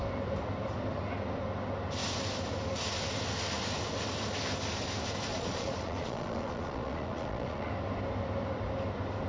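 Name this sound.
knife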